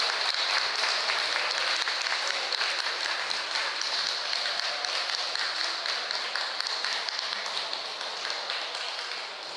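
Audience applauding: dense clapping that slowly dies down toward the end.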